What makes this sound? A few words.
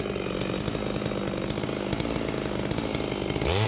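chainsaw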